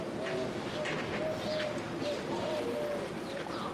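Pigeons cooing: a run of short, low coos repeating over a steady background, with scattered soft clicks and rustles.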